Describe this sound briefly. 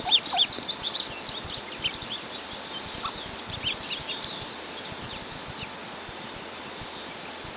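Mallard ducklings peeping at the nest: many short, high peeps in scattered clusters, over a steady background hiss.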